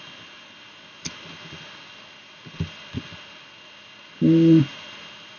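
Soft keystrokes on a computer keyboard as a word is typed: a handful of light clicks spread over a few seconds. About four and a half seconds in, a short hummed "mm" from a man.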